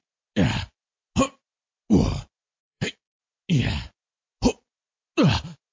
Man Jumping Noises
A man who likes to jump from one cliff to another. Sometimes he falls.
man, voice, rpg, jumping, exhausted, human, male